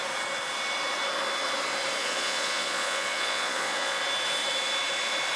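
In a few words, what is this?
jet engine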